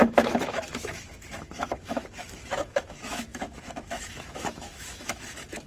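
A new cabin air filter being worked by hand into its plastic housing: irregular rubbing, scraping and clicking of the filter frame against the plastic, with the sharpest knocks in the first half second.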